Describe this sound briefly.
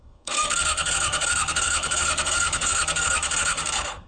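Honda CB400 Super Four (NC31) electric starter cranking the cold inline-four with the choke pulled, without it firing. Two bursts of cranking.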